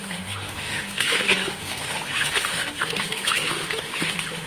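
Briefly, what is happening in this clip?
Water pouring from a hose onto vegetables in a woven bamboo basket, splashing and trickling into the plastic basin below, with frequent small splashes as hands rub and rinse lettuce and green chillies.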